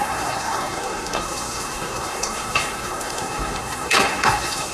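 Biscuit dough frying in hot oil: a steady sizzle. Near the end come three sharp taps of a metal utensil against the pan.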